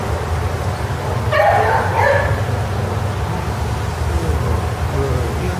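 A dog barks twice in quick succession about one and a half seconds in, over a steady low background rumble.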